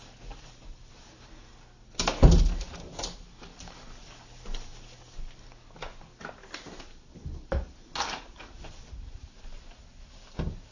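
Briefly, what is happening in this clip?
Scattered soft thumps, knocks and handling noise from a person walking through rooms carrying a phone camera.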